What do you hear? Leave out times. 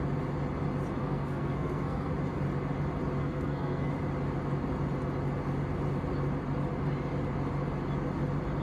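Steady cabin noise of an Airbus A320neo in flight, heard from a seat beside the wing: the even rush of engines and airflow with a strong low hum that holds unchanged throughout.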